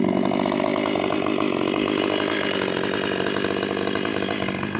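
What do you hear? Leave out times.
Stihl 500i fuel-injected two-stroke chainsaw, on a 34-inch bar with full-comp chain and a 7-pin sprocket, cutting into a large tree trunk.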